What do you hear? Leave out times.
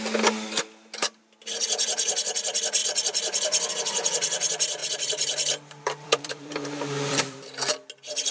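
Hand file rasping back and forth along a rusty steel crowbar clamped in a vise, filing down its surface. Long runs of strokes are broken by several short pauses.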